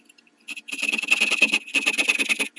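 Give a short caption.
Coping saw cutting out an opening in a thin wooden rifle handguard, in runs of rapid scraping strokes broken by pauses.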